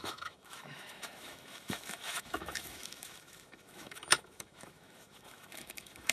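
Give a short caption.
Scattered knocks and clicks of a log being handled and clamped in a bench vise.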